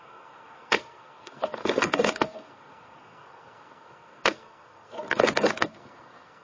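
An L96 AW bolt-action spring airsoft sniper rifle fired twice, about three and a half seconds apart. Each shot is a single sharp crack, followed a moment later by a quick rattle of clicks as the bolt is worked to cock the spring and chamber the next BB.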